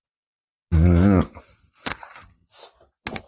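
A man's loud, low hummed groan lasting about half a second, made through a mouthful of bubble gum. A few short lip and mouth noises follow.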